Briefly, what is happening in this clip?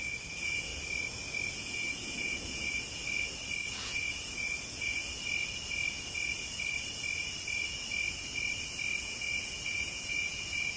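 Crickets chirring.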